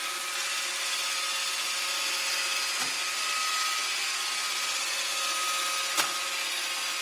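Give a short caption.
Roomba robot vacuum running steadily on pool-table felt, a continuous motor-and-brush whir with a steady whine. A few short, sharp clicks are scattered through it.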